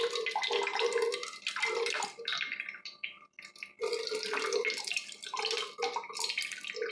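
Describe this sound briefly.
A thin stream of water poured from a plastic water bottle into an open aluminium drink can, trickling and splashing unevenly throughout.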